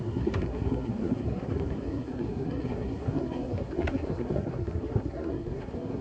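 Wind buffeting the phone's microphone: a steady, rough low rumble that keeps flickering in strength.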